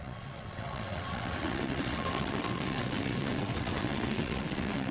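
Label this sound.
passenger train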